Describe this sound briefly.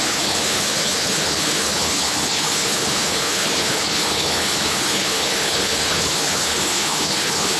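Plaster spraying machine running steadily: its motor and pump hum while compressed air hisses from the spray lance as gypsum plaster is sprayed onto a wall.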